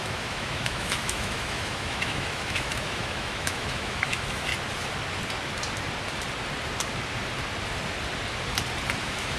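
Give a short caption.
Open wood fire crackling: irregular sharp pops and snaps over a steady low hiss.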